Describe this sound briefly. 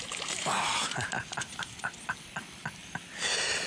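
A small bass splashing at the pond's edge as it is hauled in on a baitcasting rod.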